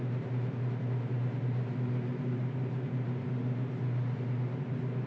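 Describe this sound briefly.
Automatic wheel-painting machine running its curing cycle, its built-in extraction fan giving a steady hum with a low drone.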